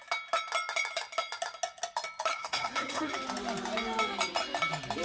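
Fast, dense clanging of metal pots beaten on iron kettles, each strike ringing, raising the alarm. About halfway through, voices calling out join in.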